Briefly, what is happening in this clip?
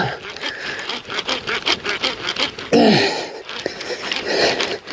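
Close handling noise: a fishing rod, reel and shirt sleeves rubbing and knocking right by the microphone, many small irregular clicks.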